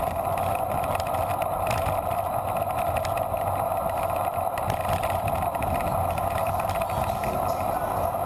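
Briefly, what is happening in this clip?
Steady wind and road noise picked up by a camera on a moving bicycle.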